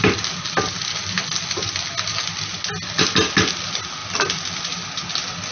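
Fried rice sizzling in a hot pan while a utensil stirs it, with a few short scrapes against the pan, clustered at the start and again about three seconds in.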